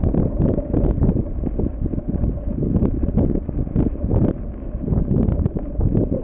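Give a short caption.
Heavy wind buffeting the microphone, a dense low rumble with many small knocks and rattles all through.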